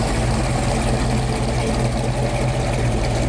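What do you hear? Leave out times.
Chevrolet Chevelle Malibu's engine and exhaust running steadily at a slow crawl, a deep low note with no revving.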